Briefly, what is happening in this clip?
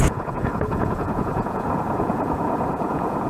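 Unpowered gyroplane with its engine out after running dry of fuel, on the grass.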